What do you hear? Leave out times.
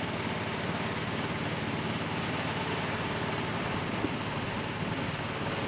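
A ute's engine running steadily at idle.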